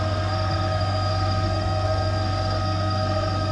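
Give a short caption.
A steady hum with several fixed higher tones above it, unchanging throughout.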